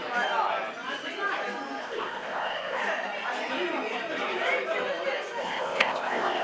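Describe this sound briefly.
Several people talking at once, indistinct overlapping chatter.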